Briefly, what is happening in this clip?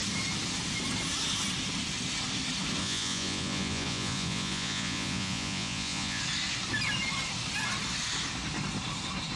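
BR Standard Class 4MT 2-6-4 tank steam locomotive working a passenger train: its exhaust beats rise and fall in a regular rhythm over the steady rumble of the engine and coaches on the rails.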